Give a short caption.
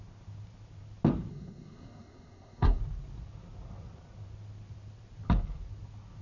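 Fireworks going off from the shoot site: about two dozen sharp bangs at irregular intervals, sometimes two close together, each trailing off briefly.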